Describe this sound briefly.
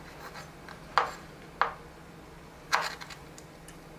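Kitchen knife chopping on a wooden cutting board, slicing through lemon, garlic and green chili.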